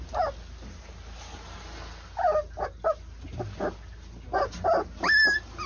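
Pungsan puppies whimpering and yipping in a scatter of short, high calls, one louder and higher than the rest near the end. A low thump right at the start.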